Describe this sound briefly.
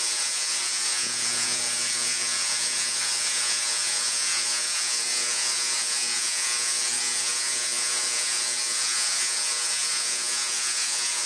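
A Tesla coil firing continuously, its streamer arcs making a loud, steady, harsh crackling buzz over a low hum.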